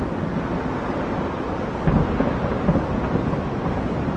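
Distant fireworks going off, a continuous low rumble with louder bangs about one and a half and two and a half seconds in, as picked up by a Hi8 camcorder's built-in microphone.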